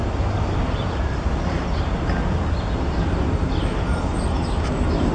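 New York, Susquehanna & Western diesel locomotives running light, a steady low engine rumble as the units roll slowly away.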